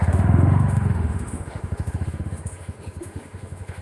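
A small engine running: a fast, even low throb that is loudest in the first second and then fades away.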